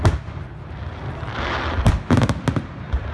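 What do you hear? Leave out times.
Aerial fireworks shells bursting: a steady run of sharp bangs and cracks, several coming in quick clusters. Voices of onlookers can be heard underneath.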